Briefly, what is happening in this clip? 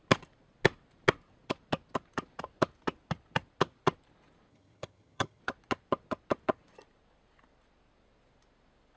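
Small axe splitting a birch billet into kindling on a log chopping block.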